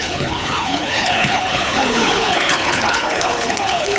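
Several voices shouting over one another on a football pitch, players and onlookers calling out during play, with a few sharp clicks in the second half.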